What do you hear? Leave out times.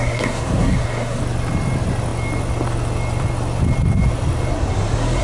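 Subaru Legacy B4 2.5GT's turbocharged flat-four engine idling steadily at the twin exhaust tips.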